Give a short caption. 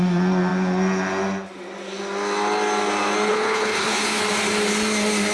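Lada 2107 rally car's four-cylinder engine running hard at high revs, mostly steady in pitch, with several brief dips where the revs drop and climb again. The sound breaks off and resumes sharply a few times.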